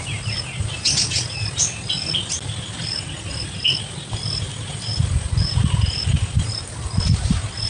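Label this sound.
insect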